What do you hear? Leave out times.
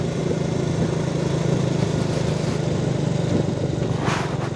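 Motorcycle engine running steadily while riding, with road and wind noise.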